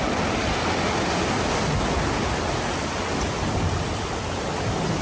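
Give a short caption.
Small sea waves washing steadily over a rocky, cobbled shore.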